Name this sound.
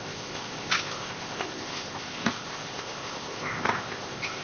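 room tone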